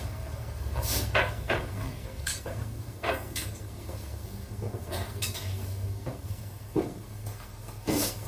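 Scattered clinks and knocks of cookware and utensils, about a dozen spread irregularly over several seconds, over a steady low hum.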